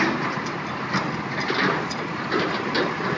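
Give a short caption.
Semi-trucks driving past at street speed: diesel engines running and tyre noise, steady throughout.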